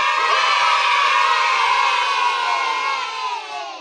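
A group of people cheering and shouting together, many voices at once. The cheering fades away near the end.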